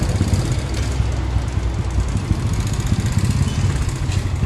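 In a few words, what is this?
motorcycle engine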